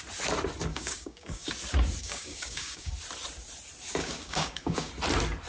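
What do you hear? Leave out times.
A cloth wiping and rubbing over a metal dishwasher door in uneven strokes, with two thumps.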